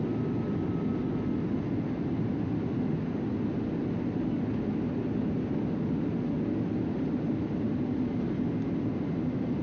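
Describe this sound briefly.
Steady airliner cabin noise, the hum of the jet engines and rushing airflow heard from inside the passenger cabin during the descent.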